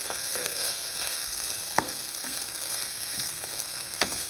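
Vegetables and omelette strips sizzling in hot oil in a nonstick pan as a wooden spoon stirs them, a steady hiss with two short sharp scrapes or taps of the spoon on the pan, about two seconds in and near the end.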